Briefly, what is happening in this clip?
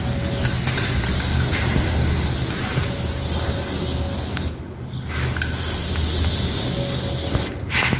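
Aerosol spray paint can spraying a bicycle frame.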